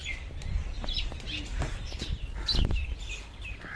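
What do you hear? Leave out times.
Small birds chirping and twittering steadily.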